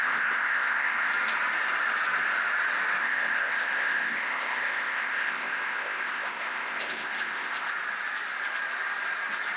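Electric model train running on the layout's track: a steady whirr of the locomotive's motor and wheels, with a few faint ticks. The whirr gets slightly higher and louder near the end as the locomotive comes into view.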